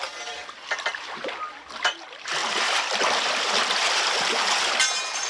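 Water splashing and churning in a small holding tank with a captured beluga whale in it. About two and a half seconds in it becomes a loud, steady rush of water.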